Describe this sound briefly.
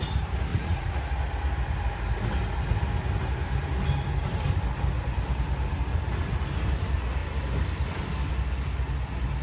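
Freight train passing, led by BNSF GE B40-8W diesel locomotives.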